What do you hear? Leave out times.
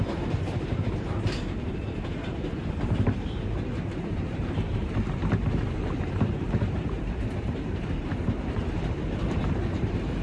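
Train running steadily along the rails: a continuous loud rumble with rattling clickety-clack of wheels over rail joints.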